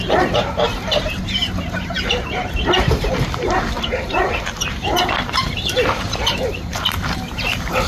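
Mixed farmyard poultry calling: scattered short clucks and chirps from a flock of chickens and young fowl.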